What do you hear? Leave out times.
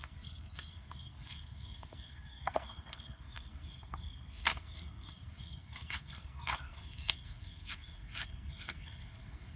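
Kitchen knife peeling cassava root by hand: irregular crisp snaps and scrapes as the bark and rind are cut and stripped away. A steady high pulsing trill runs behind it.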